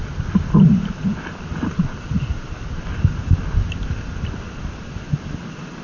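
Irregular low thumps and knocks that fade over the last couple of seconds: handling noise and water bumping a camera held at the water's surface.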